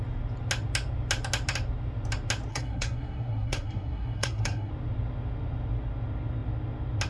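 Push button on a Klim Ultimate RGB laptop cooling pad clicked repeatedly, stepping the LED rim through its colour modes. The sharp clicks come in quick clusters through the first half and twice more near the end, over a steady low hum.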